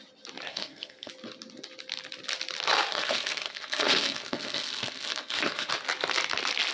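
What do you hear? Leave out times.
Plastic packaging crinkling and being torn open by hand in irregular bursts.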